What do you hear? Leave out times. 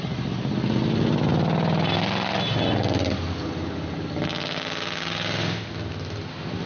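Road traffic passing close by: motorcycles and cars going by one after another over a steady low hum.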